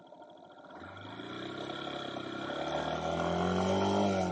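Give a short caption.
Honda FTR223's air-cooled single-cylinder four-stroke engine running quietly.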